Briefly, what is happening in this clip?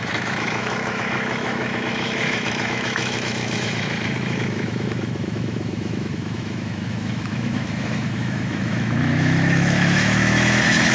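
Motorcycle engine running as it rides along a dirt track, its pitch rising and falling with throttle and gear changes.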